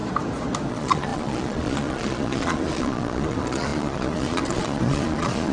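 A Phillips screwdriver turned by hand in the screws of a plastic wall-switch faceplate, making a few faint, scattered ticks over a steady background hiss.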